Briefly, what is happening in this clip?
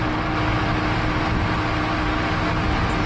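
Diesel engine of an XCMG truck-mounted crane running steadily under load as it hoists a precast concrete girder.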